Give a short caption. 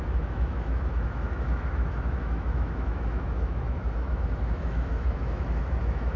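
Norfolk Southern diesel locomotives rolling past slowly with a steady low rumble.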